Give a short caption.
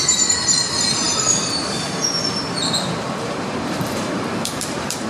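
TER regional train rolling slowly along the platform.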